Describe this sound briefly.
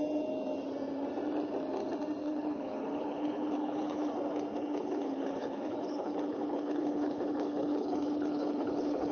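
Small electric drive of a radio-controlled model machine running steadily: a constant whine over a rattling clatter.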